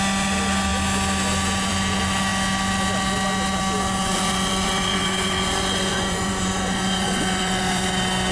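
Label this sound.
RC helicopter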